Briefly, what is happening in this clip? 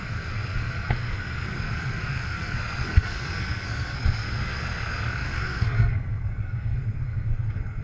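Wind rushing across a skydiver's camera microphone during a parachute descent, steady and heaviest in the low end, with a few brief knocks.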